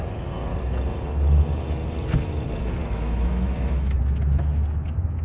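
Low, steady rumble of a motor vehicle engine, with a single sharp click about two seconds in.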